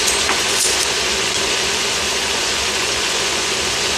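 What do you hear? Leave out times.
Ground beef, onion and bell pepper sizzling steadily in an Instant Pot on sauté.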